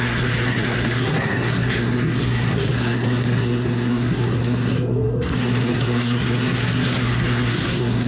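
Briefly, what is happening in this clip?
Small DC motors of a homemade robot vacuum car running steadily.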